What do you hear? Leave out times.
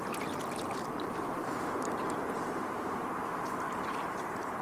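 Water washing and gurgling against a fishing boat's hull in a steady wash, with scattered small splashes and drips.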